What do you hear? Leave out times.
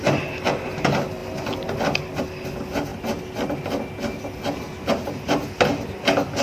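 Screwdriver turning a screw into the steel lever-handle plate of an armoured door: a run of quick, irregular scraping clicks as the screw is driven home.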